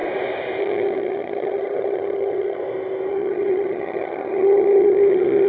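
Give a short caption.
Airbus A300 freighter's jet engines at low taxi power: a steady whine over a rushing noise.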